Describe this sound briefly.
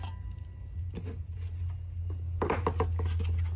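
Light metallic clicks and clinks of a soldering iron and battery wiring being handled on a workbench. They come in a few short clusters.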